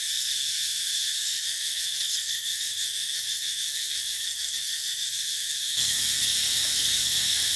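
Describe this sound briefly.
Steady, high-pitched insect chorus.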